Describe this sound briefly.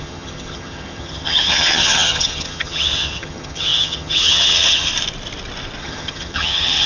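Radio-controlled 4x4 truck driven in short throttle bursts on loose gravel.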